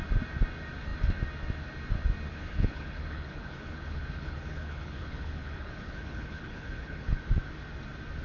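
Star Flyer swing tower ride running at speed: its drive gives a steady high whine over a low rumble, while wind buffets the microphone in irregular gusts that grow heavier near the end.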